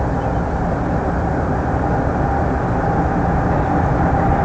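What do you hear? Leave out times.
Canadian Pacific freight train approaching, its rumble growing steadily louder.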